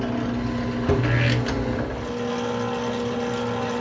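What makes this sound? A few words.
pasta sheeter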